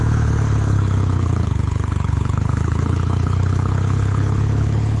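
Kawasaki W800's air-cooled parallel-twin engine idling steadily.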